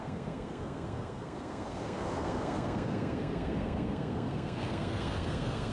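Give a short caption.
Small waves breaking on a sandy beach, a steady wash of surf, with wind on the microphone.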